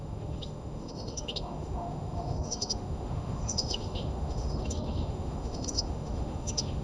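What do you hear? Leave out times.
European goldfinches twittering: a quick, irregular run of short, high chirps and trills over a steady low background rumble.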